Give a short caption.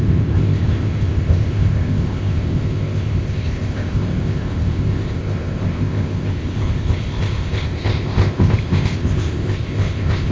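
Freight train's covered hopper cars rolling past.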